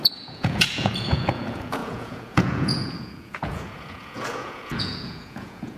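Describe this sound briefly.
A basketball thuds on a hardwood gym floor and strikes the backboard and rim during a shooting drill, with short sneaker squeaks between the thuds. Each impact echoes around the large, hard-walled gym.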